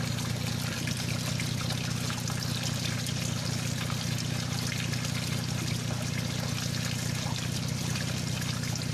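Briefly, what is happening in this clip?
Water draining out of a flooded vehicle cab through its floor drain holes: several thin streams trickling and splashing into a muddy puddle below, over a steady low hum.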